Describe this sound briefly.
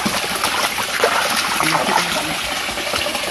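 Shallow forest stream trickling over rocks.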